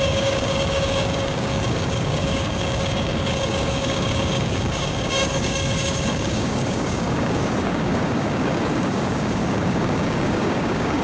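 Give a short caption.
Electric ducted fans of an E-flite F-15 model jet running at full power on a static thrust test, one exhaust duct narrowed by a plastic-cup cone: a steady high whine over a rush of air.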